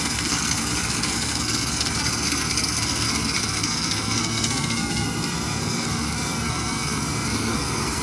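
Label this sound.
combine harvester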